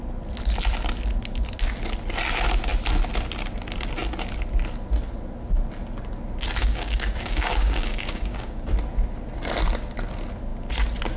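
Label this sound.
foil wrapper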